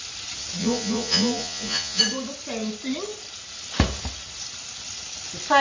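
Hot oil sizzling steadily as chicken pieces deep-fry in a saucepan. Over it come a few short clinks and faint voice sounds about a half to two and a half seconds in, and a single sharp knock about four seconds in.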